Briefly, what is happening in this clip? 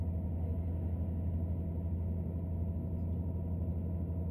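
Diesel express train heard from inside the passenger car.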